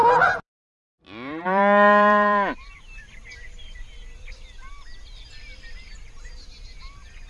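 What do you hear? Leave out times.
A string of separate animal sounds.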